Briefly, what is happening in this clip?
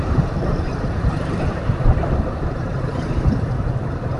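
Motorcycle running at low speed through street traffic: a steady low engine and road rumble, with other motorbikes and cars passing close by.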